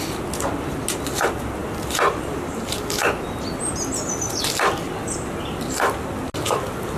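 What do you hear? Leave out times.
Wood fire crackling in a barrel stove.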